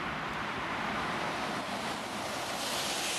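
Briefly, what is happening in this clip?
Jet engines of a British Airways Boeing 747-400, its four Rolls-Royce RB211 turbofans, on low final approach.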